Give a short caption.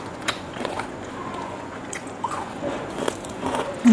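Crunching and chewing of crispy fried cassava cakes: a string of sharp crisp crackles as the fried crust is bitten and chewed.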